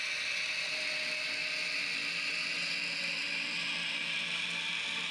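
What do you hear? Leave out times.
Roco N-scale BR101 model electric locomotive running with its ESU sound decoder: the decoder's electric-locomotive traction sound from the tiny onboard speaker, mixed with the whirr of the model's motor and gears on the track. It is steady and high-pitched.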